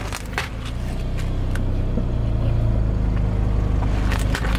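Car tyre rolling over a bag of M&M's on asphalt, the candy shells cracking in several sharp crunches within the first two seconds, with a few more cracks about four and a half seconds in. Under it the car's engine runs with a steady low hum.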